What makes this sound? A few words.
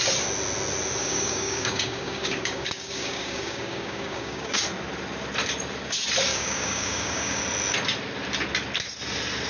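injection moulding machine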